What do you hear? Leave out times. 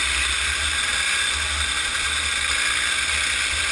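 Kid kart's small engine running at racing speed, heard onboard, its pitch and loudness rising and falling a little through the corners, over a heavy low rumble of wind and vibration on the camera.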